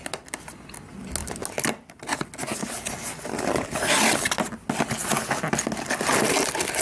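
A cardboard product box being opened by hand: paper rustling, scraping and small clicks as the flap is worked open, strongest about five and again about six seconds in, with plastic packaging crinkling as a packet is lifted out near the end.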